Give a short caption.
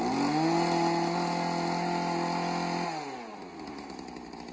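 Small 27cc two-stroke Mitsubishi TBE brush cutter engine being revved: two quick rises and falls in pitch.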